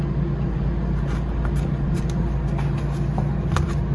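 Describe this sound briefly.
Steel rocker arms, spacers and washers of a solid-shaft rocker kit clinking and tapping as they are slid onto the rocker shaft by hand, over a steady low hum.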